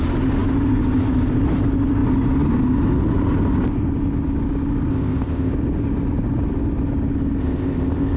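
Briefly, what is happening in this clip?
Rotax engine and propeller of a RANS S-7S light taildragger running steadily in flight, a dense low drone.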